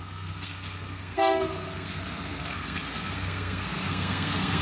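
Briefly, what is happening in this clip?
Passenger train passing close by as it pulls away from the station.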